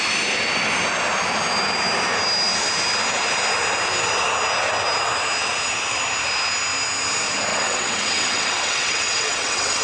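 Jet engines of taxiing aircraft at low power: a steady high-pitched turbine whine over a broad rush, from a small business jet rolling close past and an Airbus A350-941 taxiing behind it.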